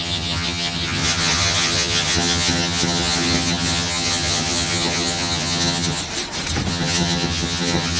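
Steady rush of a water jet spraying against a glass door, heard from the inside of the glass.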